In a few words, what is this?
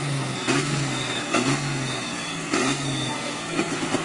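tractor engine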